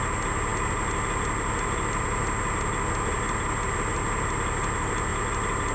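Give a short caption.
Kenworth road-train prime mover's diesel engine idling steadily with the truck standing still. A constant high-pitched whine sits over it.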